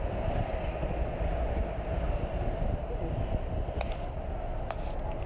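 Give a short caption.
Loud, steady rumble of road traffic crossing the bridge beside the pedestrian walkway.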